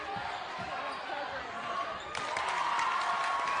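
Basketball game in a gym: a basketball dribbled on the hardwood court over the chatter and shouts of the crowd. The crowd grows louder a little over two seconds in.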